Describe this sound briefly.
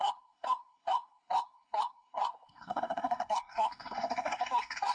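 White-breasted waterhen calls on a recorded bird-luring track.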